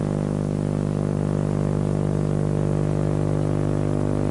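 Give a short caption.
Steady low electrical hum and buzz, a stack of even overtones over faint tape hiss, unchanging throughout: mains hum picked up in an old VHS recording.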